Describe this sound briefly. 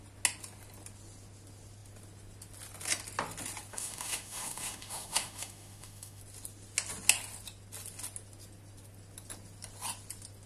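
Knife and fork cutting through a kunafa of shredded kataifi pastry on a plate: scattered short crackles and scrapes.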